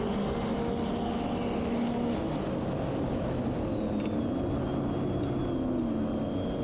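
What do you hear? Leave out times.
Supercharged Sea-Doo RXP jet ski running at full throttle, its engine pitch climbing sharply several times as it revs up, with a high supercharger whine riding above the engine note and spray hiss beneath.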